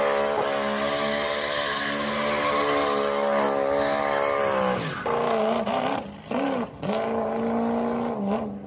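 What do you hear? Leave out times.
A car engine held at high revs while the car spins donuts, with tyres squealing over a steady hiss.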